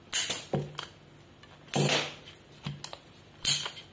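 Hand pipe cutter working through a plastic fusion-weld water pipe: three sharp snaps about a second and a half apart, each with a short fading tail, with a few fainter clicks between.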